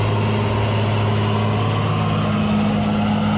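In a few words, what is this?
truck engine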